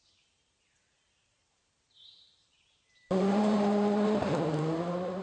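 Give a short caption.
Rally car engines revving hard and shifting up and down as the cars run a gravel stage, heard in four separate passes that cut in and out sharply. Between the passes it is quiet, with birds chirping faintly.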